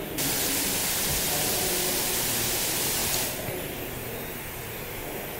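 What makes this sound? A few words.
hiss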